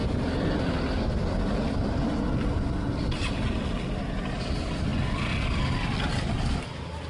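A road vehicle running, a steady noise heaviest at the low end that drops off suddenly about six and a half seconds in.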